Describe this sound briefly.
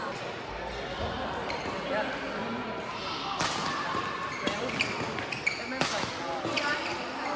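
Badminton play in a large hall: irregular sharp racket strikes on shuttlecocks, some from neighbouring courts, over steady background chatter of players' voices.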